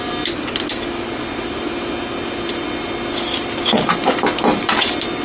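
Light clicks and taps of small objects being handled and set down on a work table, including a spool of solder put down: two sharp clicks about half a second in, then a quick cluster of about eight in the last two seconds. A faint steady hum runs beneath.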